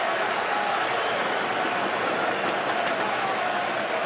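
Large stadium crowd cheering and applauding steadily after a goal.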